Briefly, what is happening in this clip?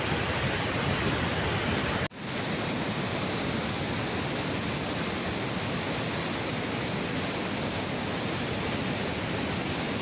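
Rushing floodwater: a loud, steady rush of water with no distinct tones.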